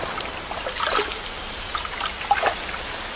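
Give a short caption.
Light rain shower falling steadily, with a few louder drips here and there.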